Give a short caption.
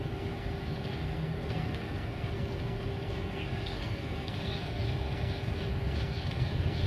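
Distant road traffic: a steady low rumble under a constant hum.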